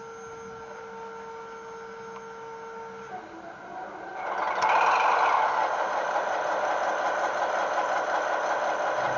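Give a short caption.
H0-scale V90 (BR 294) diesel locomotive model with an ESU 4.0 sound decoder playing its diesel engine sound.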